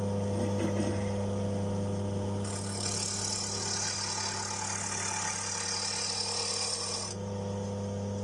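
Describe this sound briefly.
JET wood lathe with a steady low electrical hum.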